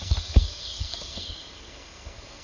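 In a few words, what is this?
turkey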